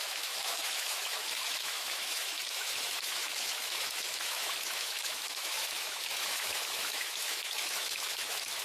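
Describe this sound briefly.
Heavy rain falling on shallow floodwater and wet paving: a steady, dense hiss of rain with many small drop ticks throughout.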